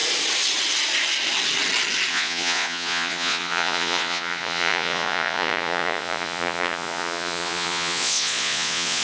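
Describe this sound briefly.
Military jet engines at take-off power, loud and continuous, as combat jets roll down the runway and climb away.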